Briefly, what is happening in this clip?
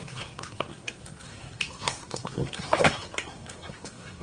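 A Boston terrier licking and biting into watermelon flesh.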